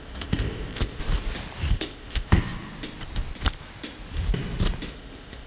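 Scandi-grind fixed-blade bushcraft knife (LT Wright GNS) carving wood, faint short slicing and scraping cuts as it lifts curled shavings, coming at irregular intervals.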